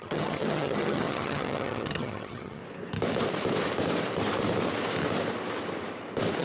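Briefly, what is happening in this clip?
Consumer firework cake (multi-shot battery) firing.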